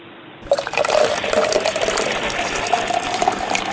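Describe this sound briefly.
Sugar and malt powder poured from their paper bags into a plastic tub, with scattered taps and rustles.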